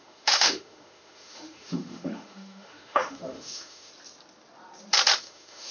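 Camera shutters clicking in two short, rapid bursts, about half a second in and again near the end, with low murmured voices in between.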